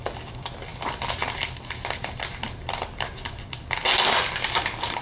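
Crinkling and rustling of something being handled: a run of small crackles, with a louder crinkle about four seconds in.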